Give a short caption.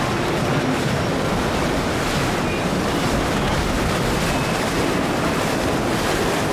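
Steady rush of wind on the microphone and moving water as a motor yacht cruises past, with a low rumble underneath.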